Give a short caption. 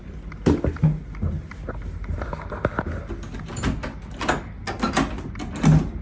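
Footsteps on wooden stairs: irregular thuds and knocks.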